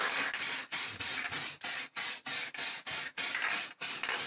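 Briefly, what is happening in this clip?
Aerosol spray can hissing in a long run of short bursts in quick succession.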